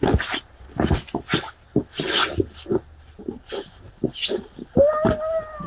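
Winter boots stepping and scuffing on a wet driveway and packed snow, a string of sharp steps at an uneven pace. About four and a half seconds in, a single high, drawn-out call lasts about a second.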